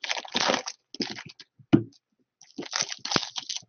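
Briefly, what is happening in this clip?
Foil wrappers of 2018 Bowman baseball card packs crinkling and tearing as the packs are ripped open by hand.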